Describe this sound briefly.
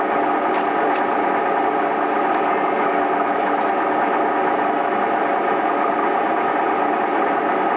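Diesel railcar engine idling steadily while the train stands at a station, heard from inside the carriage as an even hum with several steady tones.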